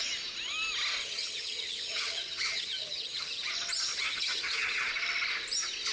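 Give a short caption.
Many small birds chirping and singing at once in a dense, continuous chorus of quick twitters.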